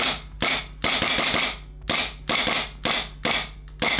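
Custom RTP Glock gas-blowback airsoft pistol firing in semi-auto on green gas: about eight sharp shots in quick succession, roughly two a second, each with the slide blowing back.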